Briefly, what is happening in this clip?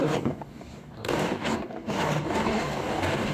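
Hand-cranked plastic toy slush maker being turned by its top handle.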